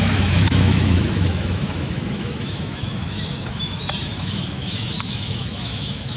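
Outdoor ambience with a low rumble that fades after the first two seconds, then birds chirping in short high notes from about three seconds in.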